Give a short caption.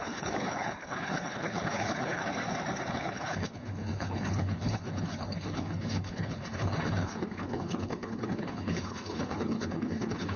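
Excavator-mounted hydraulic rock-cutting attachments, a rotary cutting head and a chain trencher, grinding through rock and soil over the excavator's running diesel engine.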